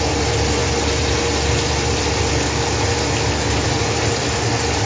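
Steady low rumbling hum with a faint steady tone over it, like a motor running, unchanged throughout.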